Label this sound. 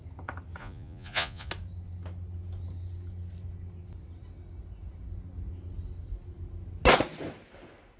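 rifle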